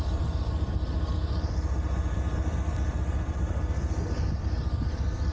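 Skydio 2 quadcopter drone hovering, its propellers giving a loud, steady hum with a fast flutter and several steady whining tones.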